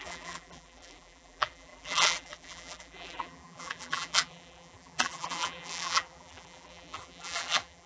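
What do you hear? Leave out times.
Short, irregular rubbing and scraping strokes with a few light clicks: wooden handle pieces being slid and shuffled on a wooden board, and a pencil tracing the outline of the old cleaver handle onto a burl wood scale.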